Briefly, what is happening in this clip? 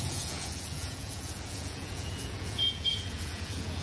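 Pressure washer running and spraying water onto a car: a steady motor hum under a hiss of spray.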